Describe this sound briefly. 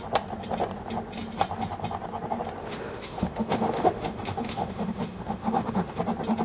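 An inkless ballpoint pen traced firmly over a photo print laid on a stretched canvas. Irregular scratching and rubbing strokes come and go with small clicks, as the pen pushes the transfer paper's pigment through onto the canvas.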